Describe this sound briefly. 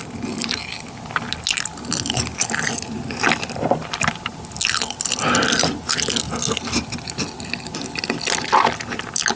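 Close-miked biting and chewing of a spicy dumpling, full of small crisp crackles and clicks at an uneven pace.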